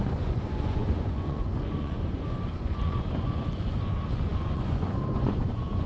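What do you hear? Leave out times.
Air rushing over the microphone in paraglider flight, with a variometer beeping.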